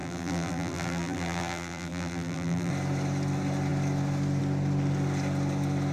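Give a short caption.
Electric-motor 9ZF-7 chaff cutter running under load, chopping green corn stalks fed into its hopper: a steady machine hum under a dense crunching rattle of cutting. The hum dips in pitch briefly a few times.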